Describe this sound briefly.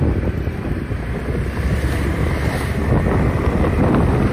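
Wind buffeting the microphone of a moving motorbike: a loud, steady low rumble with road and engine noise mixed in underneath.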